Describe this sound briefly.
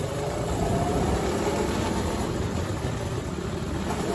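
Coleman RTK100 go-kart's small four-stroke engine running steadily as the kart drives along, its speed governor removed.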